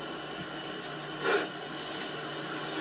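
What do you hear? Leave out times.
Steady hiss of background noise with a low hum under it, broken by a few short knocks.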